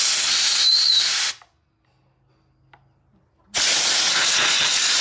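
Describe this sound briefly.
Compressed air hissing from an air-tool nozzle: several short bursts.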